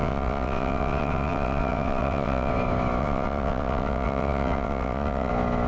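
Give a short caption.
Yamaha YZF-R125's 125 cc single-cylinder four-stroke engine running steadily at a constant cruising speed, its pitch holding level, with wind rush.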